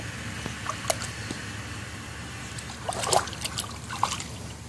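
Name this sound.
dog splashing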